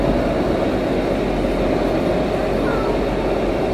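Steady din of a busy exhibition hall: a constant drone with crowd chatter mixed in, and no single sound standing out.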